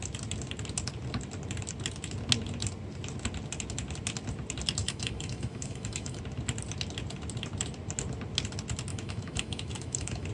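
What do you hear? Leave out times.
Typing on an Akon Real DX mechanical keyboard in an aluminium case, fitted with lubricated RGB Cherry MX Black linear switches and tuned stabilizers: a continuous, uneven stream of keystrokes.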